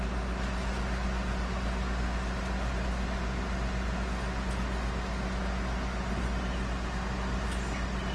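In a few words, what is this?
motor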